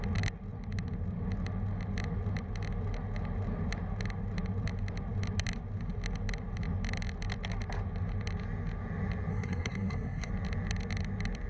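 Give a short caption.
Riding a road bike in a racing group: wind rushing over the bike-mounted camera's microphone, with tyre and road noise and frequent small clicks and knocks from the bike.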